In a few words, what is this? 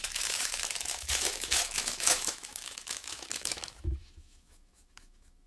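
foil wrapper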